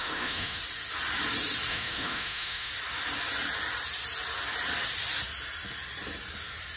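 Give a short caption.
Gravity-feed paint spray gun spraying base coat.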